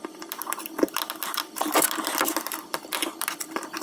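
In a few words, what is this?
eyeshadow palette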